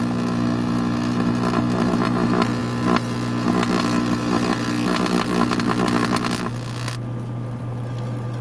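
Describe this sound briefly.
Microwave oven running with a cordless drill inside it.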